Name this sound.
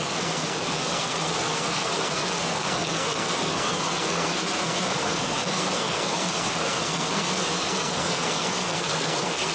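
rain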